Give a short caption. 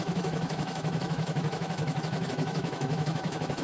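CNY portable computerised embroidery machine stitching a design: a steady run of rapid, even needle strokes over the hum of its motor.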